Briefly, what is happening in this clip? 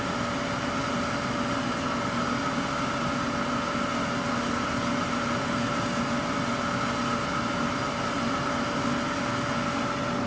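Hot-water carpet extraction machine's vacuum pulling air through the hose and floor wand.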